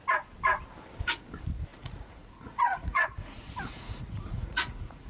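Farmyard fowl calling in short, sharp, repeated calls: a quick run of three near the start and a pair about two and a half seconds in. A brief breathy hiss comes about three and a half seconds in.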